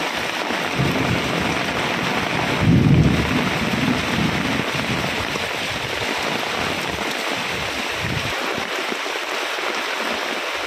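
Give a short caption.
Heavy rain falling steadily.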